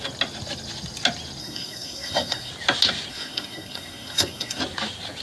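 Scattered small metallic clicks and clinks of a 2005 Toyota Corolla's rear drum brake shoes and their springs being worked into place on the backing plate, with one sharp click a little past the middle.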